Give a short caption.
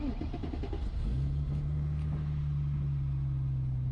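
Car door clicks and knocks as it is opened and someone gets in.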